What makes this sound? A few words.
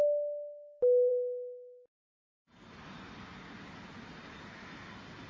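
jet airliner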